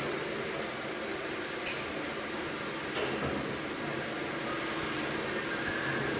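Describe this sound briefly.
Hesketh colliery steam winding engine, a 500 horsepower twin-cylinder engine by Worsley Mesnes of Wigan, running during a wind.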